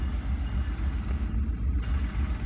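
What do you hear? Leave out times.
GE Dash-9 diesel-electric locomotive's engine running as the locomotive rolls slowly closer, a low rumble that grows steadily louder.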